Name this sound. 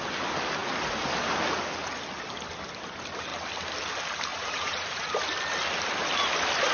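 ocean waves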